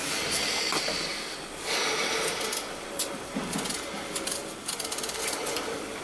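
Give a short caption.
A small knife peeling a raw potato by hand: irregular short scraping strokes with small clicks as the blade cuts the skin.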